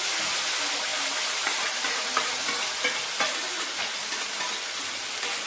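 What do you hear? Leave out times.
Ground masala paste sizzling in hot oil in a metal kadai, a steady hiss, with a metal spatula scraping and clicking against the pan as it is stirred.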